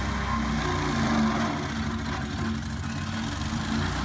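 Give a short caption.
Small petrol engine of a stump grinder running steadily at a constant speed.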